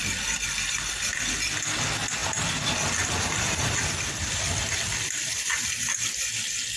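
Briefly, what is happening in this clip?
Ginger sizzling and crackling in hot oil in an aluminium saucepan. The sizzle starts suddenly as the ginger goes in and keeps a steady level.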